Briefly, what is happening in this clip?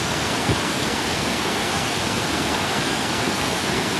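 Floodwater pouring over a concrete dam's overflow crest and down its spillway face, a steady rushing roar of falling water.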